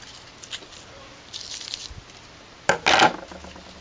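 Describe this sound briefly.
Handling noise from a small paper Sea-Monkeys water purifier packet and a pair of scissors: light rustles and clicks.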